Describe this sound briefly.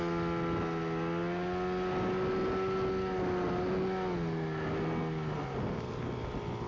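Johnson 15 hp outboard motor running under way.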